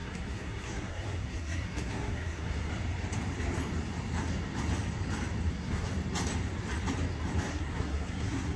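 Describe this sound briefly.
Long freight train of covered wagons rolling past.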